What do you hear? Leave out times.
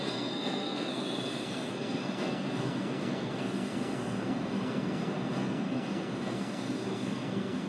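Bombardier R142 subway train pulling into the station and slowing to a stop: a steady rumble of the cars.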